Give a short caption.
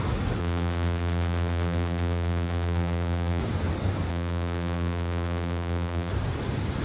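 Rifle Falls waterfall pouring: a steady rush of falling water.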